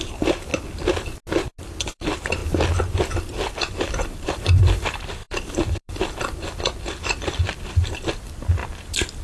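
Close-miked chewing of crispy breaded fried chicken rings, with many small crackling crunches. A sharp crunchy bite comes right at the start and another near the end.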